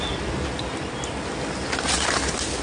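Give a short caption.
Crumbed fish pieces deep-frying in a pan of hot oil over an open wood fire: a steady sizzle.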